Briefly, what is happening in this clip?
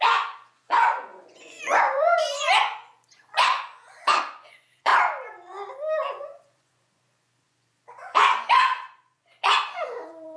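Chihuahuas barking and yapping in short, sharp clusters, a few calls drawn out into wavering, howl-like yips.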